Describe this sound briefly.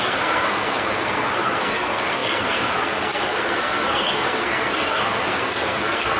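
Forest ambience.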